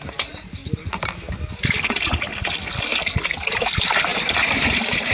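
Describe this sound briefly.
Fruit juice from a carton and gin from a bottle pouring in thin streams into a plastic bucket of punch.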